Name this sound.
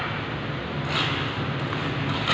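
trowel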